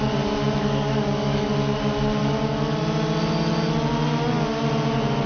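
Multirotor drone's motors and propellers humming steadily, the pitch wavering slightly and shifting a little about four seconds in.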